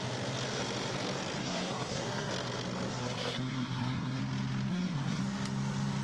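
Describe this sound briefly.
Tracked CVR(T) Spartan FV103 armoured personnel carrier driving, its engine running steadily.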